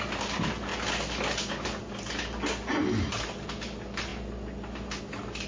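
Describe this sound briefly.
Kitchen preparation noises: a run of small clicks, knocks and rustles as utensils and ingredients are handled.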